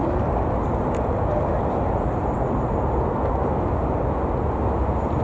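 Steady, even rumble of airliner engines at taxi power, heard from a distance.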